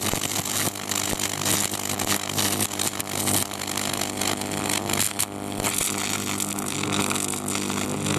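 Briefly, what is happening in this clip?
High-voltage arc from a Portazap 4400 wasp zapper, buzzing steadily with a low hum and crackling with many sharp snaps as it burns through a paper wasp nest and its larvae.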